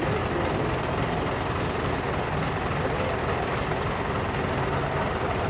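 Large truck's diesel engine idling steadily, a low, even rumble with no revving.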